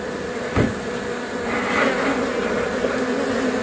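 Swarm of Africanized honeybees buzzing in a steady hum as it crowds over the entrance of a wooden Langstroth hive box and moves inside, settling into its new hive.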